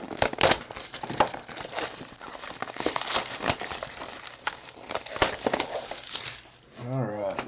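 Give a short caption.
Plastic wrapping on a trading-card box being torn and crinkled as the box is opened, with sharp clicks and taps of cardboard being handled.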